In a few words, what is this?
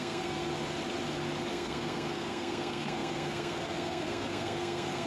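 inflation fan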